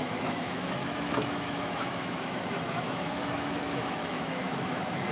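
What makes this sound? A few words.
rescue tool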